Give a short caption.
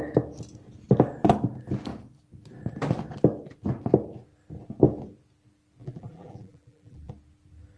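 Phone camera being handled and carried.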